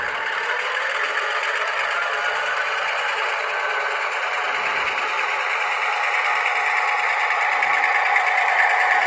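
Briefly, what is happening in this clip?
Diesel engine sound from the ESU LokSound decoder in an HO-scale Athearn Genesis GP15-1 model locomotive, revving up to throttle notch 4 as the model runs. It is thin, with almost no bass, and grows gradually louder.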